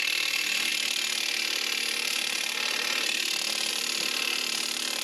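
Cordless Milwaukee impact gun hammering steadily on the threaded rod of a wheel-bearing press tool, drawing the front wheel bearing out of the steering knuckle. The bearing is resisting and has not popped free.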